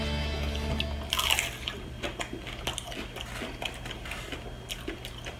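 A person biting and chewing a crisp tostada, with scattered small crunches and wet mouth clicks.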